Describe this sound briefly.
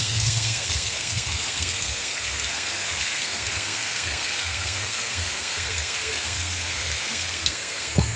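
Heavy rain pouring down steadily, a dense even hiss of falling water.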